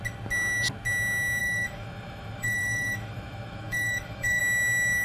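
Multimeter beeper sounding a steady high-pitched tone in several stop-start beeps, the last about a second long, as the probe touches a laptop motherboard component: the meter is signalling a dead short, zero ohms to ground.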